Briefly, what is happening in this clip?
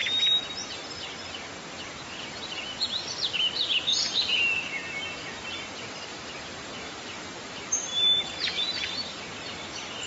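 Songbirds singing faintly in short bursts of chirps and quick whistled phrases, over a steady low hiss.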